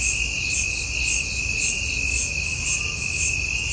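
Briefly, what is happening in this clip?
A chorus of crickets chirping: a steady high trill runs throughout.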